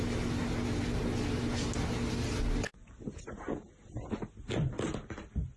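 A steady hum with hiss that cuts off abruptly about three seconds in. Then comes a run of short, irregular scuffling knocks and bumps as two dogs wrestle on a couch, loudest about five seconds in.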